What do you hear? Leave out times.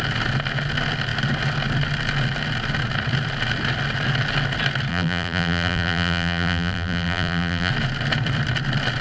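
Steady low drone of a car driving on a wet road, its engine and tyre noise heard from inside, picked up by a GoPro.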